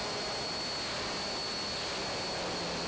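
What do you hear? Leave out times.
Sig Alpha 40 RC plane's engine running steadily at high speed, heard very loud and close with a rush of air over it and a thin steady high whine.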